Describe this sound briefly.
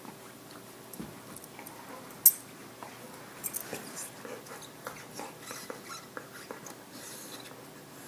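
Golden retriever gnawing on a Goughnuts Maxx hard rubber ring chew toy: faint, irregular clicks of teeth on rubber.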